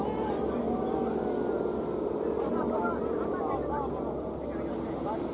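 Several spectators' voices overlapping over a steady low rumble that does not let up.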